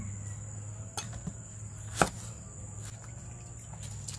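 A few sharp knocks of a steel cleaver against a wooden chopping board, the loudest about two seconds in, over a steady high insect drone and a low hum.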